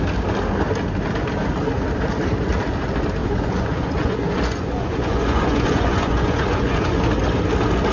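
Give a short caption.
Shay geared steam locomotive No. 4 and its train running along the track, heard from close behind the tender: a steady, loud mix of locomotive working noise and the train rolling on the rails.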